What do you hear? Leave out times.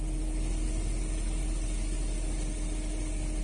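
A small fishing boat's engine running steadily.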